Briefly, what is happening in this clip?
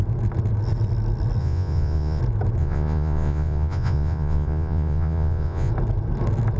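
Wind buffeting an action camera's microphone on a moving road bike: a steady loud low rumble with tyre and road noise, and a few faint clicks.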